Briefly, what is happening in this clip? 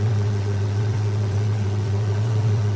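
1966 Ford Mustang's 289 V8 idling steadily.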